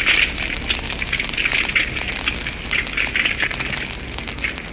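Campfire crackling, with a cricket chirping steadily at about three chirps a second.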